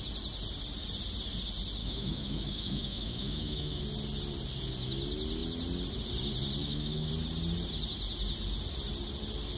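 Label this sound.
insects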